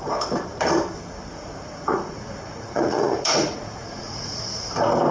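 A steel 6-inch square and hand tools knocking and scraping against the wooden tool rack of a tool chest as the square is fitted into a slot: a string of short knocks and scrapes.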